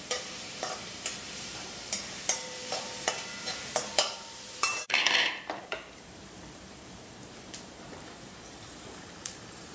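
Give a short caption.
A steel spoon stirring in a steel kadai.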